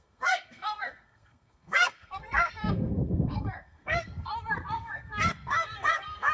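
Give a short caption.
A small dog barking in short, repeated barks that come in clusters through most of the run, as it works an agility jumps course.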